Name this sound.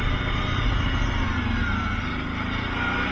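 ATV engine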